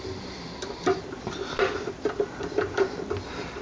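Hand-driving screws into a metal equipment cover: a handful of short, sharp clicks and taps of the tool and fingers against the case, the loudest just under two seconds in.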